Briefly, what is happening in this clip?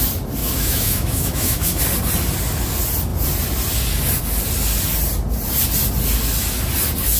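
Hand sanding of Bondo body filler on a car's quarter panel: sandpaper on a small hand block scraping back and forth in continuous strokes.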